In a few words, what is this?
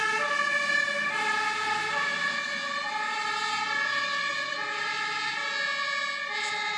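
fire engine siren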